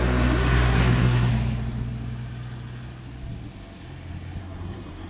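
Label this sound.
engine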